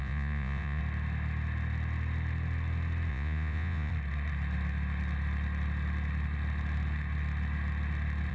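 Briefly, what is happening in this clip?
Motorcycle engine running steadily under way.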